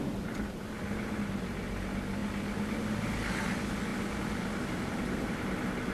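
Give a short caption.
Toyota LandCruiser 60 Series engine running steadily as the vehicle drives along, heard from inside the cabin as an even low drone.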